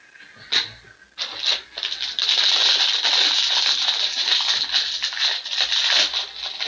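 One sharp knock about half a second in, then the continuous crackling and crinkling of a foil trading-card pack wrapper being torn open.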